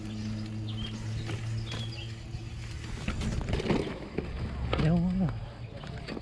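Mountain bike rattling and knocking as it rolls down a rough dirt trail over roots and rocks, with a steady low hum in the first half. About five seconds in, a short wordless voice sound wavers over the noise.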